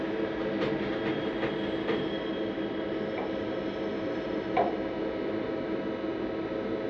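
CNC turning lathe running with a steady hum and whine, with several sharp metallic ticks from about half a second in and a louder one about four and a half seconds in as a hand tool touches the turning metal part.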